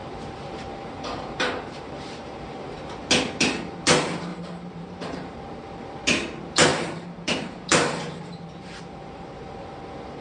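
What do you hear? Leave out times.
Hammer blows on a railroad spike used as a chisel, driving into the old steel body panel of a car to push a spot in: about fourteen sharp metallic strikes in irregular groups with pauses between.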